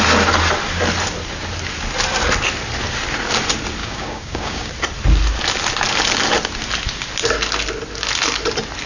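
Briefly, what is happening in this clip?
Close handling of a cardboard shipping box and its tissue-paper packing: tissue paper crinkling and rustling, with light cardboard taps and scrapes.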